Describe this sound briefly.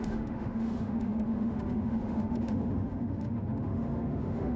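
The 2014 Jaguar XKR's supercharged 5.0-litre V8 heard from inside the cabin, driven hard on track: a steady loud drone.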